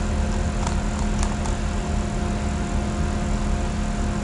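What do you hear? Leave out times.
Steady electrical hum and hiss with a few scattered mouse clicks as points of a line are placed.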